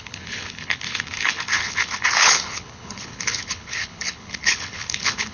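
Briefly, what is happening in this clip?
Tissue paper crinkling and tearing as a wrapped bundle is unwrapped by hand.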